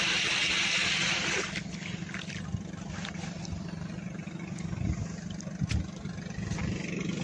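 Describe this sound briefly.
Steady low hum of an engine.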